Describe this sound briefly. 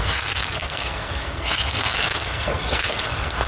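Plastic bags rustling and crinkling in irregular bursts while bait is handled and smeared onto a tree trunk, with a couple of dull handling bumps.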